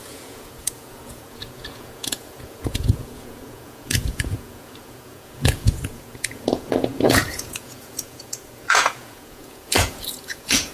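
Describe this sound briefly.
Clear slime being handled and mixed with glitter and toppings in a glass dish: scattered sticky clicks and pops.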